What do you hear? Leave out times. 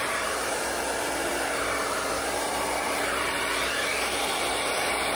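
Handheld hair dryer running steadily, a loud rush of air with a faint steady motor whine, aimed close at a canvas to push wet acrylic paint.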